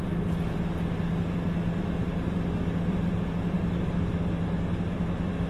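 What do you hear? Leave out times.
City bus engine and road noise heard from inside the cabin as the bus drives along.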